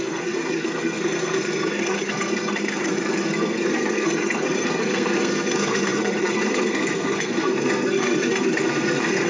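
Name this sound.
machine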